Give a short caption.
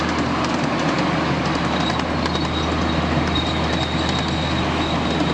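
A 7.5-inch gauge ride-on train rolling steadily along its track, heard from the passenger cars: a steady rumble of wheels on rail.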